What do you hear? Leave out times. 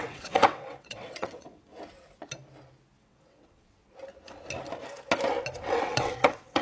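Handling noise from a small racing quadcopter being picked up, turned over and set down on a wooden workbench: plastic and frame parts knocking and rubbing on the bench and under the fingers.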